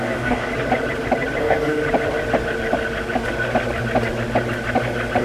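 Ceiling fan running: a steady motor hum with a regular tick about two or three times a second.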